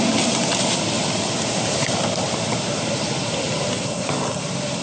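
Steady low rumble of a motor vehicle's engine, slowly fading, with a few faint clicks.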